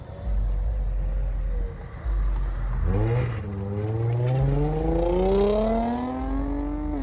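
A sports coupe accelerating away hard, its engine revving up through the gears: a rising note that dips briefly at shifts about three and four seconds in, climbs again, then falls off near the end. A low rumble comes and goes underneath.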